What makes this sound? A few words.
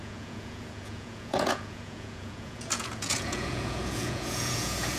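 steam iron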